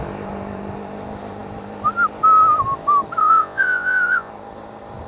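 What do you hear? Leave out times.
A person whistling a tune in short phrases with pauses between them.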